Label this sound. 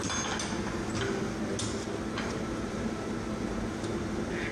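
press tool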